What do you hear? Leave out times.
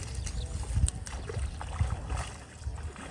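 Footsteps wading through shallow water and mud in a flooded rice field, with irregular small splashes and sloshes over a steady low rumble.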